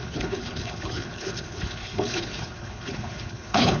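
Wooden spoon stirring vegetables in red wine and scraping the bottom of an aluminium stockpot, the liquid sloshing: deglazing, lifting the stuck-on fond. One louder clunk comes near the end.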